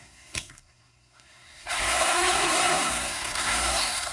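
Electric fillet knife switched on about two seconds in and running loud, its motor pitch sagging and recovering in arcs as the blade works through a bass. A sharp click comes just after half a second in, before the knife starts.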